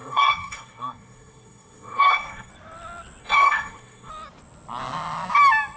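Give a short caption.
Geese honking repeatedly, many short calls in quick succession and sometimes overlapping.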